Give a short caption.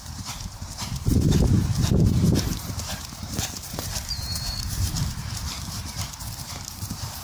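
Hoofbeats of a black quarter pony being ridden at trot and canter.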